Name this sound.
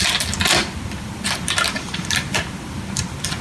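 plastic wrapping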